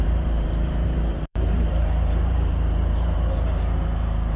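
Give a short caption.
Wind buffeting the phone's microphone over the steady running rumble of a heritage double-decker tram moving along its track.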